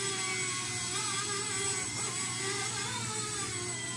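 Blade mSR X micro RC helicopter in flight: the high whine of its small electric motors and rotor, steady in level, its pitch wavering up and down.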